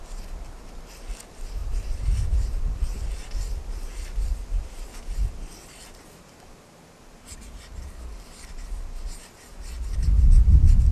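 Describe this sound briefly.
Knife blade scraping dry wood in short, scratchy strokes while tinder is prepared.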